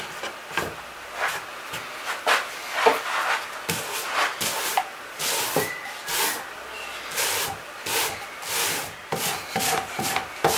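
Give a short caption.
Hands and a brush rubbing fiberglass cloth against a plywood panel as epoxy resin is brushed into the cloth, in irregular scratchy strokes.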